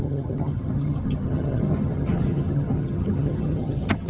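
Street ambience: a steady low rumble of road traffic, with voices talking in the background.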